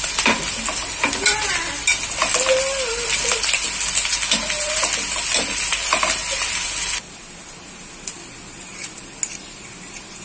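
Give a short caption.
Food sizzling in a hot pan, with many clicks and scrapes of a utensil as it is stirred.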